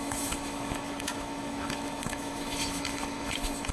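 Scattered small clicks and taps, one sharper about a second in, over a faint steady electrical hum: bench equipment being handled, switches and knobs worked as the scope input is changed over to a square wave.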